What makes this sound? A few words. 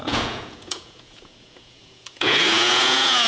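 blender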